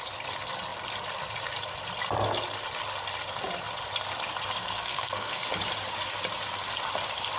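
Baby octopuses and small cuttlefish sizzling in hot olive oil with leek in a large aluminium pan, stirred with a wooden spoon. A single knock about two seconds in.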